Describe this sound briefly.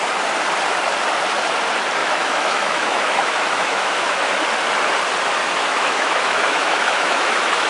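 A small waterfall cascading over rocks into a pool.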